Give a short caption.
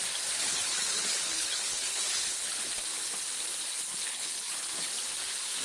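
Cornmeal-and-flour-breaded alligator pieces deep-frying in hot oil in a wok: a loud, steady sizzle.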